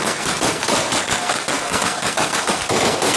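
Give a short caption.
Batteria alla bolognese ground firework: a long chain of firecrackers going off in a dense, rapid crackle like machine-gun fire.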